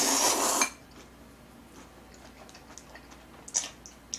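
A loud slurp of jjajangmyeon (black-bean-sauce noodles), lasting about a second at the start. Then a few faint clicks of a utensil against a bowl near the end.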